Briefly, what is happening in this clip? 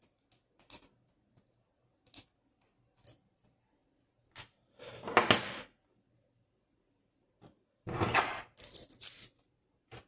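A Dom Plura lock cylinder being taken apart by hand, with small metal parts handled on a tray: scattered light clicks and taps.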